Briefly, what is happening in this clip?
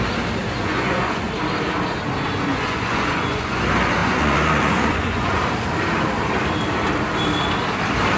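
Road traffic heard from a moving vehicle: steady engine and tyre noise, with a few faint short high beeps now and then.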